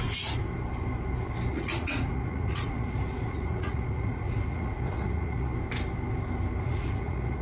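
Glassware and dishes being handled during a meal: short clinks and knocks, the sharpest about half a second in, a quick pair a little later and a few lighter ones after, over a steady low hum.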